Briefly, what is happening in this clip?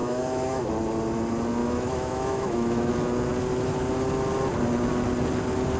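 Racing superbike engines heard from onboard cameras over steady wind rush. First a Yamaha R1's inline-four, its revs dipping and rising again through a corner.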